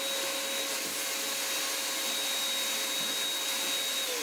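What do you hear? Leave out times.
Shop vacuum switched on, running steadily with a high whine as its hose sucks aluminum chips off the mill bed.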